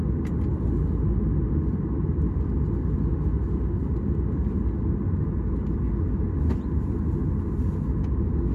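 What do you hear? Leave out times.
Steady low rumble of a Boeing 737-800's cabin noise heard from inside the cabin while the airliner stands parked at the gate, with a faint steady hum over it.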